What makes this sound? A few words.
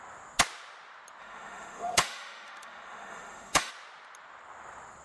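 pistol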